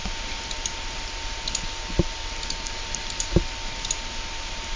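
Computer mouse buttons clicking: short, light clicks, often in quick pairs, every second or so. Under them runs a steady low electrical hum with a faint steady tone.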